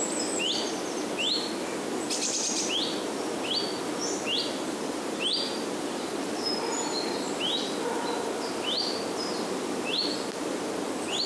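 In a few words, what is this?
bird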